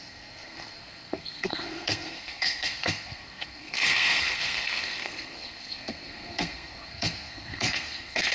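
Machete chopping into a tree's wood: a dozen or so sharp, irregular blows, bunched more closely near the end, with a short rushing noise about three and a half seconds in.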